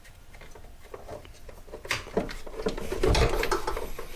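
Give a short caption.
A 12 V battery being handled and lifted out of a compartment in an aluminium boat hull: irregular knocks, clunks and scraping.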